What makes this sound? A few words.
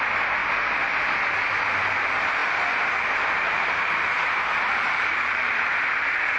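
noise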